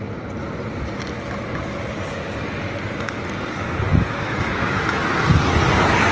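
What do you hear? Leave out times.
Outdoor traffic noise with a vehicle passing close by.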